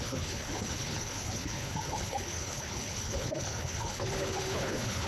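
A flock of hens and roosters clucking, short scattered calls that come thicker about halfway through, with one longer call near the end.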